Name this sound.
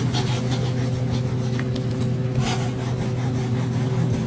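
crayon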